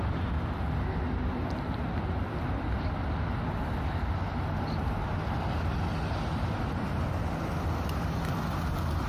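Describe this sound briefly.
Steady low rumble of distant road traffic, with a few faint clicks scattered through it.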